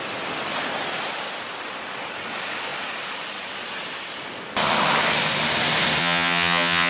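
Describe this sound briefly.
Rushing, splashing water as a steady hiss.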